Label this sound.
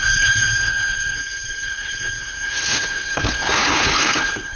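handling noise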